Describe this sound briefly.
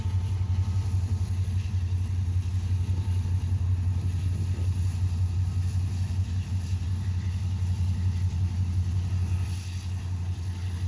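Union Pacific diesel-electric locomotives of a coal train passing close by as mid-train helpers, their engines giving a loud, steady deep drone.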